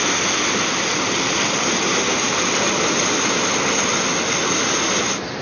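Water pouring through the open sluice gates of a river dam: a loud, steady roar.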